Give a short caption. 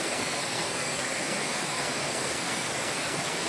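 Steady rushing hiss of a narrow waterfall falling into a plunge pool, with slight jumps in loudness a few times.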